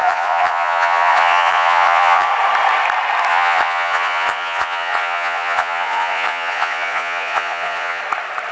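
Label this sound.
applause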